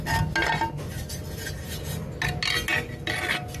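Small steel parts of a circular saw's blade assembly being handled and fitted onto the blade spindle: light metal clinks and scraping. There are a few clinks with a short ring about half a second in, and a denser run of clinks and rubbing between two and a half and three and a half seconds in.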